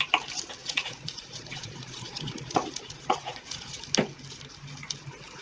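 Tamarind broth bubbling in a steel pot, with irregular pops and crackles over a steady low hum.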